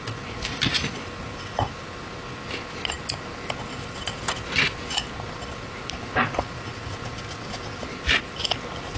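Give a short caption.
Scattered light clicks and knocks of hand work on a lever-type shock absorber: a plastic fluid jug and metal parts handled as the shock is refilled, and the cover fitted and its screws turned with a small wrench.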